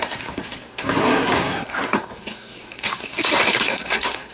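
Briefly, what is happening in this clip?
Plastic cosmetic jars and containers being handled.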